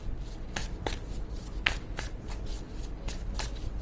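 A deck of tarot cards being shuffled by hand: a run of quick, irregular card clicks and slides.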